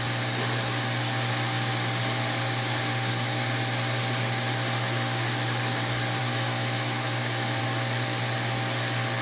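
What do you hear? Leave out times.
Hot-air rework station blowing steadily over a surface-mount chip on a circuit board, a loud hiss over a low motor hum.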